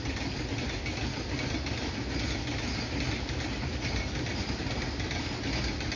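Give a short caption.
Fully loaded BCNA covered freight wagons rolling past at about 60 km/h: a steady rumble of steel wheels on rail with a rhythmic clickety-clack over the rail joints.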